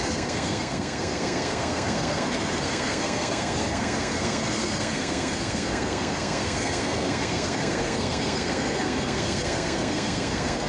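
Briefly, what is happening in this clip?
A freight train's autorack and tank cars rolling past close by: a loud, steady noise of steel wheels running on the rails.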